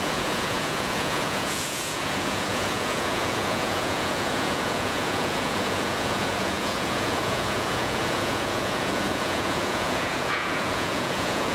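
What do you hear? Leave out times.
WEEKE Optimat BHX 560 CNC through-feed drilling machine running, giving a loud, steady rushing noise.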